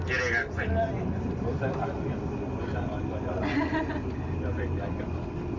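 Scattered passenger voices and laughter in a crowded ropeway cabin, over a steady low rumble.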